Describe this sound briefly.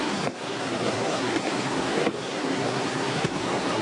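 Water rushing steadily over a small rocky cascade in a stream, close by.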